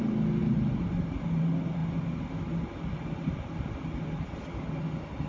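A car engine idling, a steady low hum.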